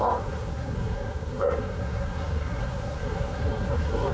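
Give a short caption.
A dog barking repeatedly in short groups of two or three barks, over a steady low hum.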